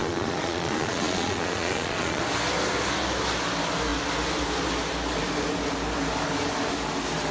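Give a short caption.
Many dirt-track race car engines running together as the field circles the oval, loud and steady.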